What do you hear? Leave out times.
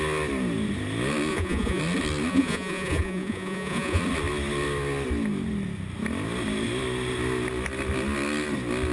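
Dirt bike engine heard close up from the bike, revving up and down again and again as the rider accelerates, shifts and backs off around a motocross track.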